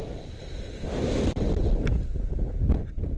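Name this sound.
wind noise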